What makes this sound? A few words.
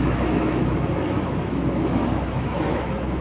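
engine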